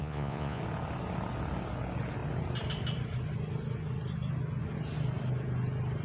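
An engine droning steadily, with a faint high chirping that pulses on and off.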